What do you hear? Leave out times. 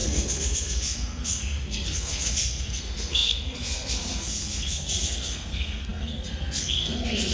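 Many small birds chirping and twittering at once, a dense chatter of short high calls, over a steady low hum.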